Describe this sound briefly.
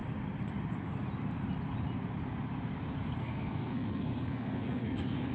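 Antonov An-2's nine-cylinder radial engine running at takeoff power as the biplane climbs away after lift-off, a steady low drone.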